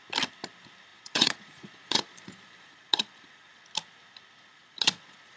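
Rubber bands and a loom hook being worked on a plastic Rainbow Loom, making about six short, sharp clicks and snaps spaced irregularly, roughly one a second.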